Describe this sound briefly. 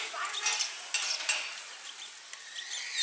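House sparrow fluttering and pecking at a car's wing mirror, attacking its own reflection as a territorial rival.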